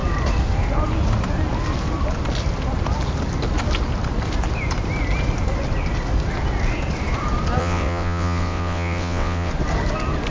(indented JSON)
{
  "title": "Poznan, at Rusalka lake - air pockets",
  "date": "2015-06-27 14:37:00",
  "description": "lots of air pockets bursting on the surface of the lake.",
  "latitude": "52.43",
  "longitude": "16.88",
  "altitude": "73",
  "timezone": "Europe/Warsaw"
}